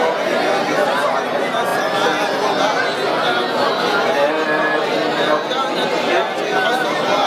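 Many men's voices reading the Qur'an aloud at the same time, each at his own pace, so the recitations overlap into one continuous babble with no pauses.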